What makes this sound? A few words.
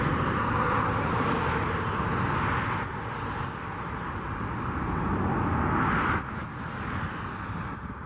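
jet airliner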